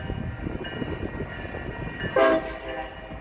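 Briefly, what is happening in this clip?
Union Pacific diesel freight locomotive's air horn sounding four blasts: two short, one very brief.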